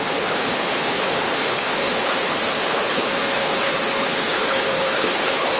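Steady outdoor hiss of railway-station ambience, even and unchanging, with a faint steady hum joining about halfway through.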